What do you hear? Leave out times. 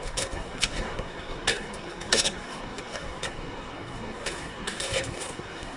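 Camping cookware being handled with scattered clicks and clatters.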